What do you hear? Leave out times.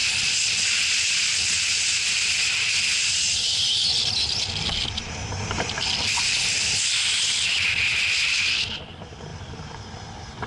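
Rushing wind from a hang glider's flight hitting a wing-mounted camera's microphone.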